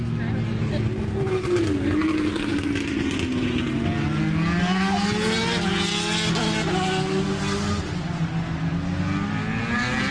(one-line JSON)
{"title": "Donington Park Circuit, Derby, United Kingdom - British Motorcycle Grand Prix 2003 ... moto grandprix ...", "date": "2003-07-11 10:20:00", "description": "British Motorcycle Grand Prix 2003 ... Practice part two ... 990s and two strokes ... one point stereo mic to minidisk ...", "latitude": "52.83", "longitude": "-1.38", "altitude": "94", "timezone": "Europe/London"}